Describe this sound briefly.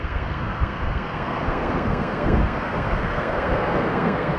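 Shallow sea surf washing in over a flat sandy beach, under a strong, uneven rumble of wind buffeting the microphone.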